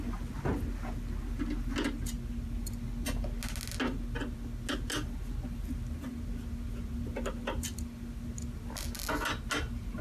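A screwdriver working the cover screws out of a Cisco 4451-X router's steel top cover: scattered sharp ticks and clicks, with two brief scratchy rasps, one about a third of the way in and one near the end, over a faint steady hum.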